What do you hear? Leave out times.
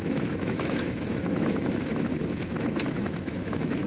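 Airbus A320 jet engines at takeoff power heard from inside the cabin during the takeoff roll: a loud, steady, deep noise with the rumble and fine rattling of the wheels running fast along the runway.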